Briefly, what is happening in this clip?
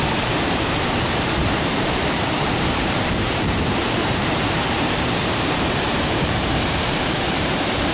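Waterfall plunging into its pool: a steady, loud rush of falling water that stays even throughout.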